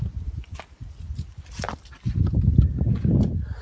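Footsteps on dry soil and leaf litter: uneven low thuds, heaviest in the second half, with a few sharp crackles.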